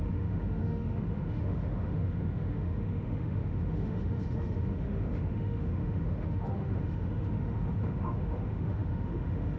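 Steady jet airliner cabin noise in flight: the drone of the engines and airflow, with a steady two-note hum running under it.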